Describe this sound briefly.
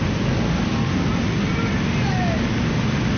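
Go-kart engine running steadily, heard from on board the kart.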